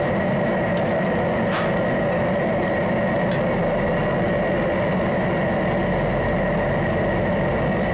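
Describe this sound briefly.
Steady, loud rushing noise of a gas burner running under a large pan of crayfish boiling hard, with a faint steady whine and a few light clicks.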